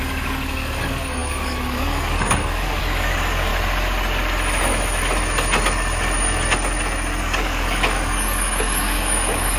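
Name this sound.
garbage truck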